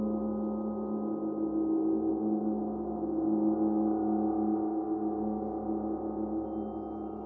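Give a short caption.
Large gongs played with soft felt mallets.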